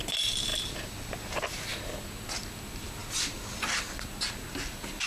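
A few light, scattered clicks and taps, the sharpest about half a second in with a short metallic ring, over faint room tone.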